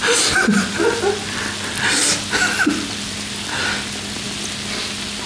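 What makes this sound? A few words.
frying oil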